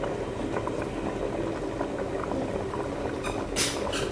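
Chicken pulao liquid boiling in an aluminium pot, with bubbles popping in small steady ticks. Two brief hisses come near the end.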